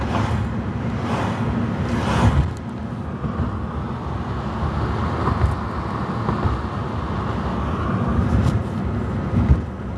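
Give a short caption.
Road noise inside a moving car at highway speed.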